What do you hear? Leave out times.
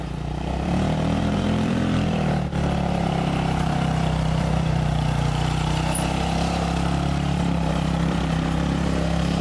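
Off-road go-kart's small engine running as it is driven over a dirt trail.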